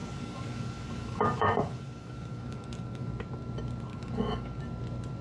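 A ceramic dinner plate set down on a wooden table, clattering twice in quick succession about a second in. A faint knock follows a few seconds later.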